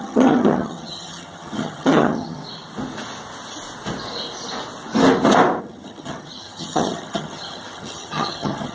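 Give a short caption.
Metal top panel of a Samsung clothes dryer being slid and pressed into place: a series of irregular knocks and scrapes.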